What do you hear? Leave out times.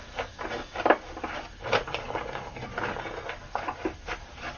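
Scattered rustles and light clicks as an empty paper bag is handled and fitted into an upright vacuum cleaner.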